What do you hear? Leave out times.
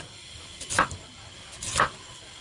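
Knife chopping a green-skinned vegetable on a cutting board: about four sharp knocks of the blade against the board, irregularly spaced.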